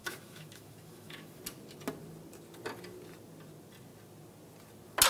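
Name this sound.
power ratchet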